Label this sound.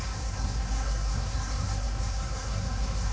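diesel locomotive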